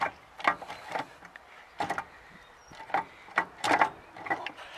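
Irregular sharp knocks and clinks of metal parts being worked into a T-25 tractor's rear final-drive hub as it is reassembled with freshly greased new bearings, with a quick cluster of louder knocks about four seconds in.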